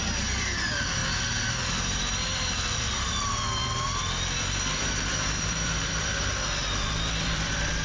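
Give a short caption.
Off-road 4x4 running, a steady low engine drone with a whine that rises and falls in pitch.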